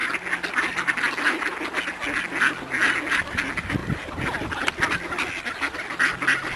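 A flock of mallards quacking and chattering, many short calls overlapping without a break, as the ducks crowd in to be fed.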